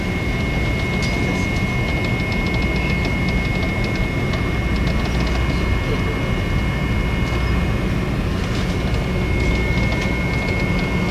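A ferry's engines droning steadily, heard from inside a passenger cabin: a low, even rumble with a faint steady high whine above it.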